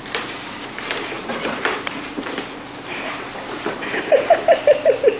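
A small puppy's claws clicking and pattering on a slippery hardwood floor. Near the end comes a quick run of about ten short squeaks, about six a second, louder than the pattering.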